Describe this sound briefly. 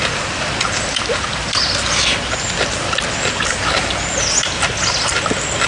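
Grilled prawns being peeled and eaten by hand: irregular sharp clicks and crackles of shell cracking and chewing.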